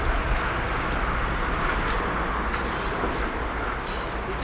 Zarasai, Lithuania, amusement park
Sennheiser Ambeo Smart headset recording in amusement park